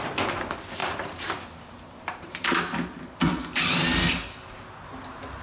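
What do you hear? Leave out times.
Cordless drill running in several short bursts as it backs screws out of the wooden countertop form.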